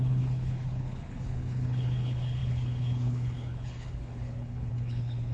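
A steady low hum, with faint higher tones about one and a half seconds in and again near the end.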